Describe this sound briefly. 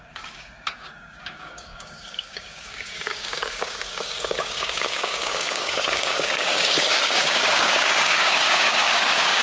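A whole turkey being lowered on a hook into the hot oil of a propane turkey fryer.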